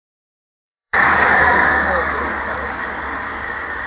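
Steady rushing outdoor background noise that starts abruptly about a second in, with faint voices underneath.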